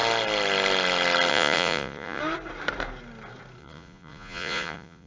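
Demolition derby car's engine revving hard and held high, then abruptly let off about one and a half seconds in, with a brief rev just after and a quieter engine sound until a sharp knock near the end.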